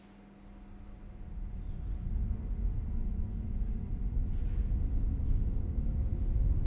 there was quite a big gap under the door and the wind was wailing through it, carrying sounds of the village with it. hostel staff moving about on the other side.